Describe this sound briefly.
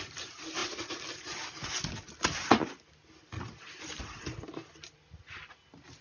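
Cardboard boxes being handled: an outer shipping box's flaps and the product box inside rustling, scraping and knocking irregularly.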